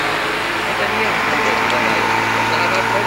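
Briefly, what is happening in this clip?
Indistinct voices of people talking in the background over steady outdoor noise, with a low steady hum throughout.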